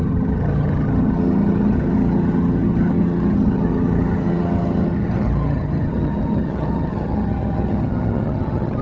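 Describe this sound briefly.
ATV engine running while riding, its speed rising and falling several times with the throttle.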